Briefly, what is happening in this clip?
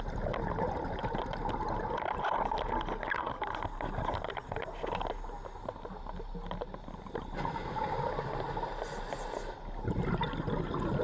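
Scuba regulator breathing heard through an underwater camera housing: hissing inhalations and bursts of gurgling exhaled bubbles, with scattered clicks and knocks.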